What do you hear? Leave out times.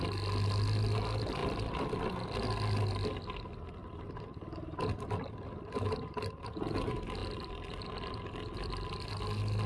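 Small off-road vehicle engine running while riding a bumpy dirt trail, with rushing wind noise and low rumbles on the microphone. It grows louder and quieter several times.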